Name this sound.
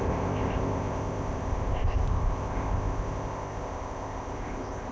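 scooter engine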